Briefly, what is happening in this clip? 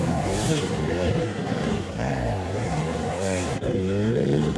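KTM enduro motorcycle engine revved up and down over and over.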